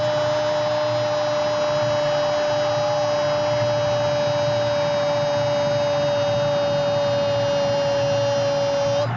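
A sports commentator's long held "gol" cry for a goal, kept on one pitch in a single breath for about ten seconds and sinking slightly before it breaks off near the end, over crowd noise.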